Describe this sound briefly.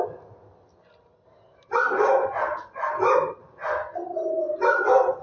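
Dog barking in three runs of rapid barks, with short pauses between the runs.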